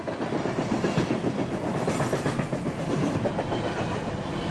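Freight train of tank cars rolling past: steel wheels on the rails make a steady rumble shot through with a rapid run of clacks.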